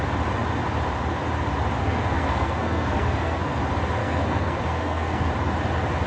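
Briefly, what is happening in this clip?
KiHa 47 diesel railcar standing at the platform with its engine idling steadily.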